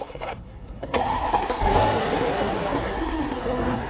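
Mercedes CLS 500's V8 engine turned over by the starter and catching about two seconds in. It flares up, then its revs fall and settle into a steady idle. This is the first start after the alternator replacement.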